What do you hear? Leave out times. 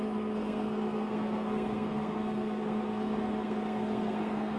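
Case backhoe loader's diesel engine running steadily while it digs and swings a bucket of gravel.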